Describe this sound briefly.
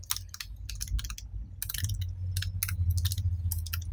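Computer keyboard being typed on: a quick, uneven run of key clicks as text is entered, over a low steady hum.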